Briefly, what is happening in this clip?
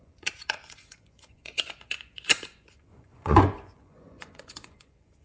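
Small plastic clicks, knocks and rattles as AAA batteries are fitted into a Klein Tools RT250 outlet tester, its screw-down battery cover worked with a Phillips screwdriver.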